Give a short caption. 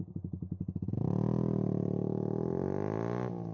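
Yamaha R15 V3's 155 cc single-cylinder engine running loud through an Akrapovic full-system exhaust with the dB killer removed.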